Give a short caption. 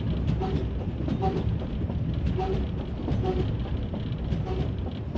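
Berlin U-Bahn small-profile train passing close by on a steel truss viaduct, its wheels clacking in a regular rhythm over rail joints and points under a heavy running rumble.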